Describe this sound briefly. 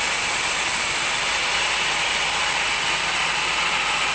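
Large sawmill band saw running and cutting lengthwise through a big mahogany log, giving a steady, dense, hissing mechanical noise.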